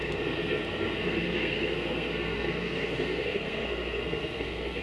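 Amtrak passenger train's last cars rolling past on the tracks. The steady rumble and rail noise eases off slightly as the train clears the crossing.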